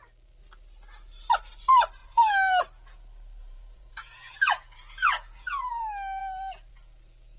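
Pitbull puppy crying: high-pitched whines and yelps in two groups of three, each cry sliding down in pitch, the last one long and drawn out.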